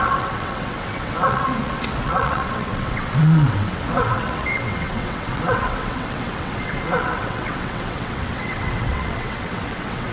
Late afternoon at the Manson Nicholls Memorial Hut. Birdlife with occasional footsteps and domestic sounds.